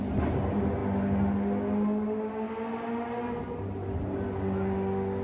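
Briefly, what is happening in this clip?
Kawasaki H2R's supercharged inline-four engine revving and held at high revs.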